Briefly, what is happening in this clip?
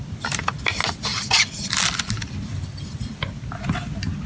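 Makiri knives being handled and moved about.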